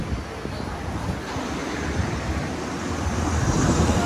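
Wind rumbling on the microphone of a handheld camera outdoors, a steady low noise that grows slightly louder toward the end.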